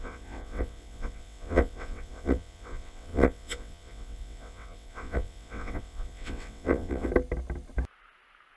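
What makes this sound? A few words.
handling noise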